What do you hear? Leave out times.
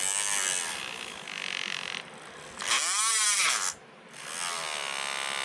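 Electric hair trimmer, rewired to run straight off a 5-volt supply without its battery, buzzing in several short runs as it is switched on and off. Its pitch swings up and down within the first runs.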